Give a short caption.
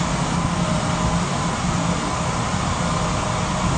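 Steady hum and rumble of an electric commuter train standing at an underground platform, its onboard equipment running, with faint steady tones through it.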